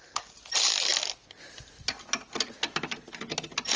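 Cordless electric ratchet running in two short bursts, undoing the rear gearbox-mount bolt: once about a second in and again near the end. Small clicks and taps of tool on metal come between the bursts.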